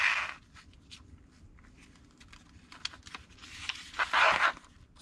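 Paper pages of an instruction booklet being handled and turned: a swish of a page at the start and a louder page turn about four seconds in, with faint paper rustles and taps between.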